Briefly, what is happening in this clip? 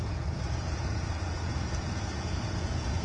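A 1938 Graham Sharknose's straight-six engine and road noise heard from inside the cabin while cruising: a steady low engine drone over tyre and wind rumble.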